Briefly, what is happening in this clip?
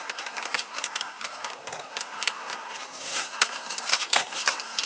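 Eggs and plastic items clicking and tapping as they are set by hand into clear plastic bins, in a quick irregular patter, with a steady hum underneath.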